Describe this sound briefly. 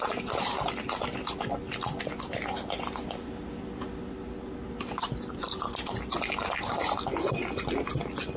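French bulldog chewing bites of scrambled egg, with quick wet clicks of jaw and tongue in two bouts.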